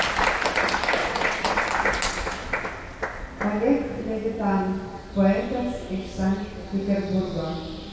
Sudeikiai, Lithuania, poetry readings heard inside the church
poets reading their poetry in the churchyard, I recorded it as heard inside the church